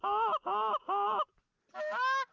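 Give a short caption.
Canada goose calls blown in rapid, loud runs of honks and clucks.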